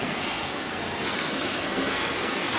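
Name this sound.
floodwater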